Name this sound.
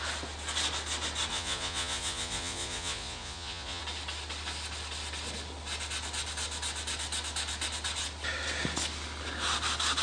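sandpaper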